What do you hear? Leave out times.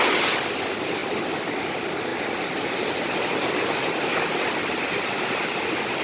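Waves breaking on a sandy beach: a steady wash of surf that swells several times as waves come in.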